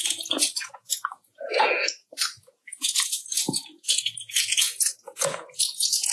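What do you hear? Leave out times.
Close-miked sounds of a person chewing and biting food.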